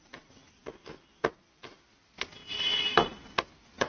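Chalk tapping and scratching on a chalkboard as words are written: faint, irregular ticks, with a brief squeak of the chalk a little past halfway.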